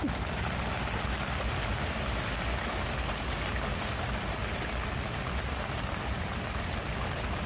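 Steady rain falling on grass and leaves, an even hiss full of small drop ticks, with a low rumble underneath. Just after the start comes one brief, short chirp-like blip.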